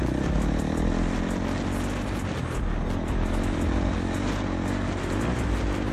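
Motocross dirt bike engine running at a fairly steady speed, with scattered small clicks over it.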